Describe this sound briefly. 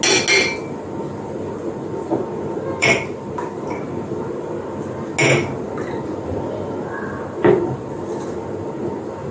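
Glass tumblers and a steel tumbler clinking and knocking as they are handled and set down on a tabletop. A few sharp knocks are spread out.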